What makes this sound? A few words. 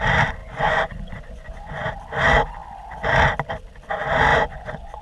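wind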